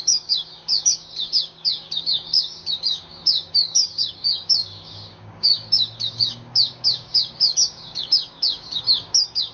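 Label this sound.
white-eye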